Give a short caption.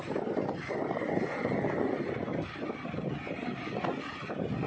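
Tugboat engine running steadily alongside, a low, continuous rumble, with wind buffeting the microphone.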